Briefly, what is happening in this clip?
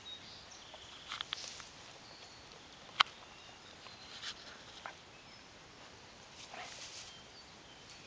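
A dog eating raspberries straight off the canes: irregular sharp clicks and snaps of its jaws and teeth, with a few brief rustles of the leaves.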